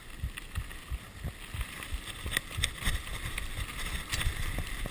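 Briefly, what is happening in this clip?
Mountain bike ridden fast down a rough dirt singletrack: a constant low rumble of wind and tyre noise on the camera microphone, broken by many short clicks and rattles as the bike jolts over bumps.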